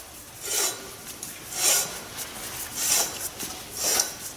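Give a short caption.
Metal centralizer cage being twisted back and forth onto a drill-pipe camera running tool.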